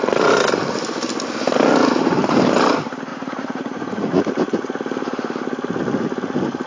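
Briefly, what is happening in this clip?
Suzuki DR-Z400E dirt bike's single-cylinder four-stroke engine running steadily over rough trail. Several sharp knocks and clattering hits from the bike on the rough ground are spread through it.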